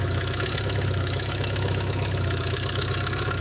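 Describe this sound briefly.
Old tractor engine running steadily as it pulls a disc harrow free by a chain.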